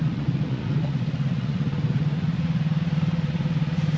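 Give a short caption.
Side-by-side UTV engines running on a steep trail climb.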